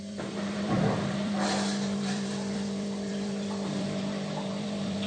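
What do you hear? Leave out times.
Amica WA 14680 W front-loading washing machine in its wash cycle: the drum motor hums steadily as the drum turns the wet laundry, with water sloshing.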